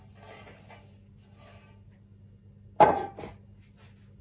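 A sharp metallic knock about three seconds in, with a lighter one just after it and another near the end, over a steady low electrical hum.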